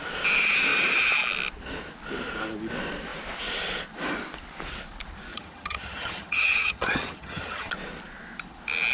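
Fixed-spool fishing reel's drag buzzing as a hooked pike pulls line off: a spell of about a second shortly after the start, a short burst about six and a half seconds in, and another run starting near the end.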